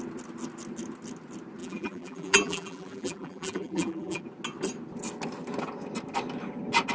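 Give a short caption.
A quarter-inch-drive ratchet with a 5/16-inch socket on an extension tightens the worm-gear hose clamp on a lower radiator hose.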